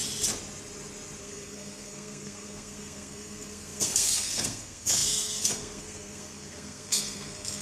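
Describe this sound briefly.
Automatic shrink-film cutting and sealing machine running: a steady motor hum.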